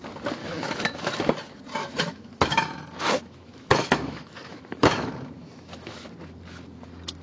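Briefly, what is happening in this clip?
Camping cookware being unpacked and set down on a metal fold-down table: scattered clinks, knocks and scrapes of metal pots and a moka pot, with rustling of a cloth kit bag.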